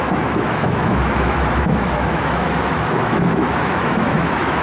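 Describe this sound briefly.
Steady city traffic noise and wind on the microphone, with a few faint, distant fireworks bangs.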